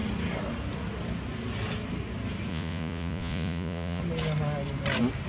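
Outdoor background of a steady low rumble of distant road traffic, with faint distant voices. A short pitched call falls quickly in pitch about five seconds in.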